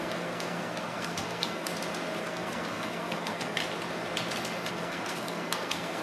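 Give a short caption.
Continuous typing on a Logitech K120 rubber dome keyboard: a fast, uneven run of soft, muted key presses over a steady background hum.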